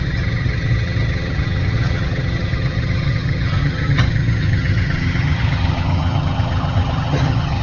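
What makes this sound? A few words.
engine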